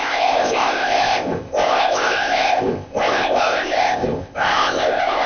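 Loud shouting of several voices at once, in phrases about a second and a half long with short breaks between: fervent shouted prayer.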